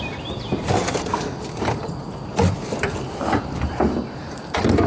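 Scattered knocks and clunks of gear being handled in a pickup truck bed: hose, hose reel and pressure-washer equipment shifted and set in place. A quick cluster of louder knocks comes near the end.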